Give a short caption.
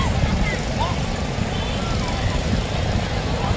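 Beach crowd ambience: many distant voices talking and calling out over a steady low rumble of wind and surf.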